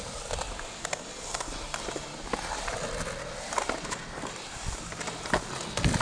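Skateboard dropping into a concrete bowl: a sharp clack just after the start as the wheels land on the transition, then the wheels rolling and carving over the concrete with scattered clicks, the rolling sound dipping and rising in pitch midway.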